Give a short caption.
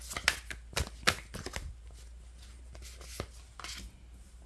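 Tarot deck being shuffled by hand.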